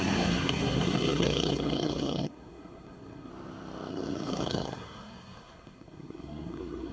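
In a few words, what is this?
ATV engine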